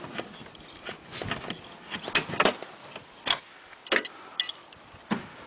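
Irregular sharp knocks and light clicks, roughly one every half second to a second, with a brief high ring about four and a half seconds in.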